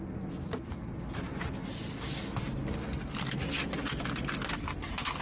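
Paper rustling as model-kit decal sheets and a loose protective paper sheet are handled and slid over one another, with several sharp crackles in the second half.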